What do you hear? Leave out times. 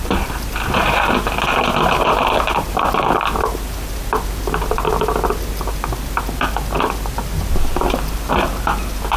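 Paper bag being handled and its top folded over by hand, crinkling and crackling in irregular bursts.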